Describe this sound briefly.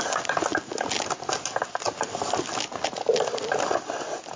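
Small Sizzix hand-cranked die-cutting machine being cranked, a continuous crackling, clicking grind as the cutting plates and metal die are pressed through its rollers to cut paper.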